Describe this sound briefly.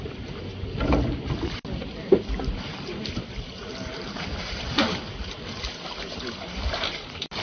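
Wind buffeting the microphone over the rushing of water and a low rumble from a boat under way on the open ocean.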